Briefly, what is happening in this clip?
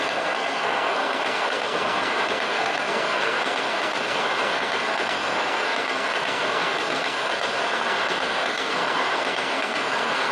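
A diesel-hauled passenger train of 14 coaches passing close by at speed: a loud, steady rumble with wheel clatter on the rails.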